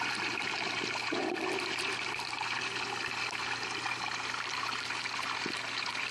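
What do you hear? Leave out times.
Steady rushing and trickling of pond water, heard underwater, with scattered small clicks and a few dull knocks.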